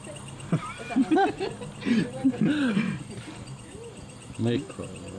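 Several people talking indistinctly and chuckling, with crickets chirping steadily in the background.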